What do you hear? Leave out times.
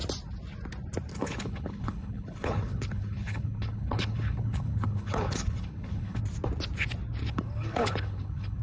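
Hard-court tennis rally: sharp racket-on-ball hits.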